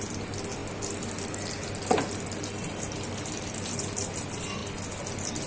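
Sugar syrup boiled to the soft-ball stage, bubbling in a kadhai on a gas burner as a steady faint hiss, with a low steady hum underneath. A single light knock comes about one and a half seconds in.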